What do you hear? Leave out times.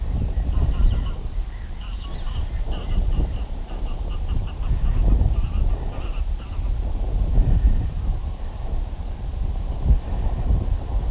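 Wind gusting on the microphone, an unsteady low rumble that swells and fades.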